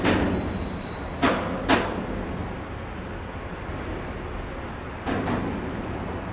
Sanmin District, Kaohsiung - Traffic Noise
In the viaduct below, Vehicle through the noise, Sony ECM-MS907, Sony Hi-MD MZ-RH1
高雄市 (Kaohsiung City), 中華民國, 29 March 2012, ~17:00